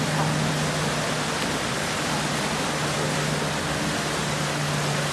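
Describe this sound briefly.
Fast whitewater rapids rushing in a steady, even roar, with a faint steady low hum underneath.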